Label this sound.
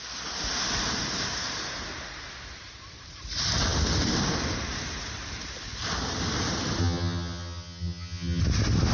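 sea waves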